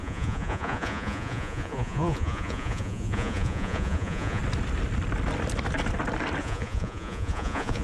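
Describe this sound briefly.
Mountain bike riding down a dry, rocky singletrack, heard from a helmet-mounted action camera: heavy wind rumble on the microphone over the tyres rolling on dirt and loose stones, with frequent clicks and rattles from the bike.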